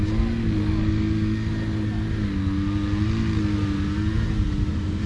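A steady engine-like drone with a slowly wavering pitch, over a low rumble.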